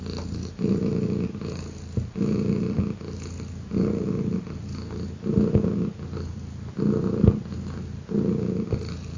Sound effects > Animals
Purring Tomcat 2
Cute relaxing purring sound from a big tomcat
cat-sounds, purring